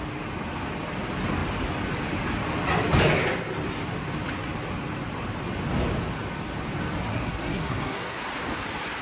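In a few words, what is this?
ship machinery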